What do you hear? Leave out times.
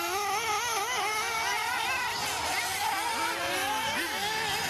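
Several 1/8-scale nitro R/C buggies and truggies racing together, their small glow engines whining and revving up and down without pause, many overlapping pitches wavering against each other.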